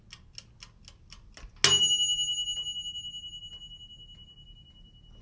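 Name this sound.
kitchen timer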